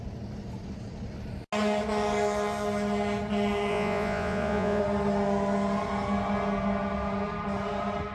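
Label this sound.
traffic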